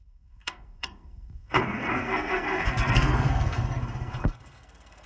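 Tractor engine starting: two sharp clicks, then the starter cranking with a rough, rhythmic churning that cuts off suddenly about two-thirds through. A low, steady engine run carries on after it.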